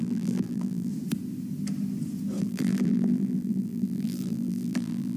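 A few sharp knocks and clicks at a panelled wooden door, the loudest about half a second in, over a steady low hum.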